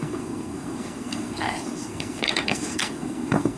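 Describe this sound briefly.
Duct tape being cut into small pieces and handled.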